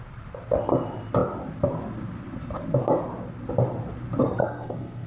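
A hand kneading a sticky mix of minced meat, flour and water in a pot: irregular wet squishing with short knocks and clicks against the pot, the sharpest about two and a half seconds in.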